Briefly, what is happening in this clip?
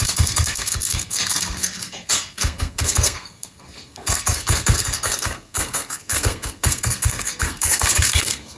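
Cleaning sponge dabbing acrylic paint onto crumpled aluminium foil on paper.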